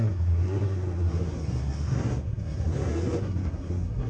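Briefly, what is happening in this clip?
Demolition derby car's V8 engine revving up and down over and over, heard from inside the stripped car, with a few sharp bangs along the way.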